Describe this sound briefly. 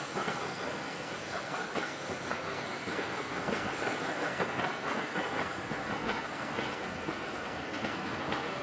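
SE&CR tender steam locomotive pulling away with steam hissing.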